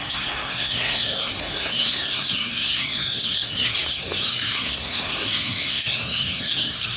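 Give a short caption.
A large flock of seabirds calling over the water: many overlapping shrill, squealing calls, keeping up a continuous chorus.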